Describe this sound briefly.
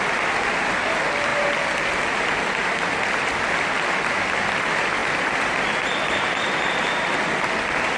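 A large concert-hall audience applauding steadily, with the band members on stage clapping along.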